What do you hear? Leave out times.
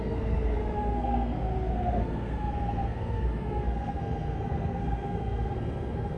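Keihin Kyuko 1000-series train's Siemens GTO-VVVF inverter and traction motors whining in several tones that slowly fall in pitch as the train slows, over the steady low rumble of the running gear, heard from inside the passenger car.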